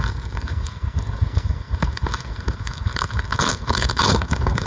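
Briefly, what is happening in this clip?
Clear plastic wrapping being picked at and cut open with a small knife.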